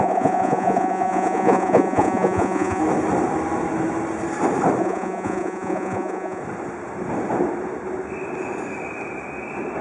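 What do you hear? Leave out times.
JR Central 313 series electric multiple unit pulling away from a station platform.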